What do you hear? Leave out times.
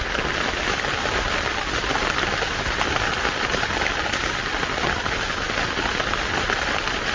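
Steady rain falling, heard as a continuous even hiss.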